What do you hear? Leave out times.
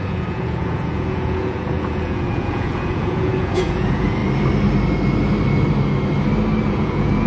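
Diesel engine of a Hino container truck running close by with a heavy low rumble.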